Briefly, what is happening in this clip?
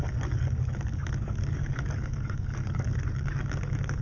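The small wheels of a rolling suitcase trundling over rough concrete pavement: a steady gritty rumble with many scattered small clicks.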